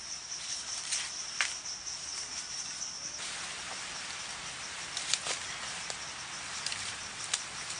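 A steady high-pitched insect drone over forest ambience cuts off about three seconds in. Scattered sharp clicks and light rustles run throughout as hands handle thin wooden poles and twigs on dry, leaf-covered ground.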